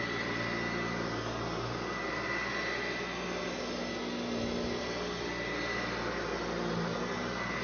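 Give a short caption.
Old Eureka upright vacuum cleaner running steadily over carpet: a constant motor hum with a thin high whine on top.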